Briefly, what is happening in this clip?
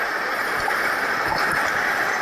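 Shallow river riffles rushing past a plastic kayak's hull: a steady noise of moving water.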